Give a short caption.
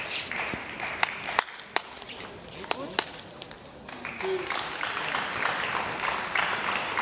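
Table tennis rally.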